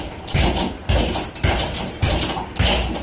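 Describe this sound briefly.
Boxing gloves hitting a sideways double-end (kangaroo) bag in quick combinations.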